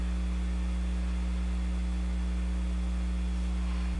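Steady electrical mains hum: a low, unchanging buzz with a few fainter overtones above it.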